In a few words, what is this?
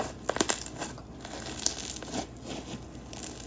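slime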